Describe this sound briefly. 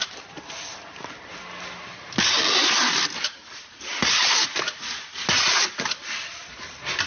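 Packing tape being pulled off a handheld tape gun dispenser and pressed onto a cardboard box, a rasping screech in short bursts.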